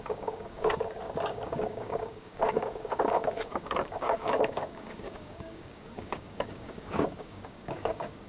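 Clear plastic cutting plates, a metal die and card being handled and stacked on a Big Shot die-cutting machine: scattered clicks and taps, busiest from about two and a half to four and a half seconds in, then only a few isolated ticks.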